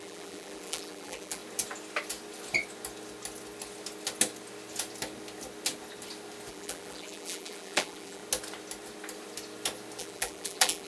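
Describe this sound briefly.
Plastic card sliding and scraping over wet window film on glass as it squeegees the water out, giving irregular small clicks and ticks in clusters. A steady low hum runs underneath.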